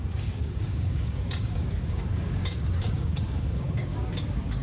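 Busy street ambience: a steady low traffic rumble, with a scattering of sharp clicks and clinks.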